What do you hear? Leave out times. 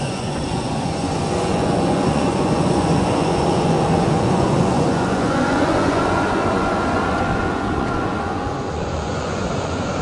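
Steady whine and rumble of jet aircraft on the apron.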